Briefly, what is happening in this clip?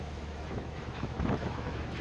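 Steady low drone of ship machinery.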